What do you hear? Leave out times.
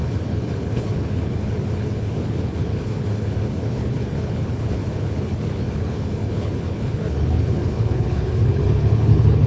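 A 2011 NABI 40-SFW transit bus's Cummins ISL9 diesel engine and ZF Ecolife automatic transmission, heard from on board, running with a steady low rumble.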